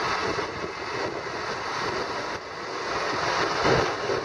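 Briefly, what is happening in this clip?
International DT466 diesel engine of a dump truck running steadily while the hydraulic hoist raises the dump bed.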